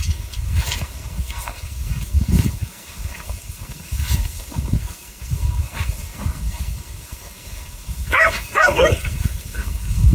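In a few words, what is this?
animal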